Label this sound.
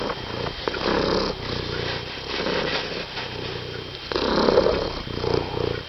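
cat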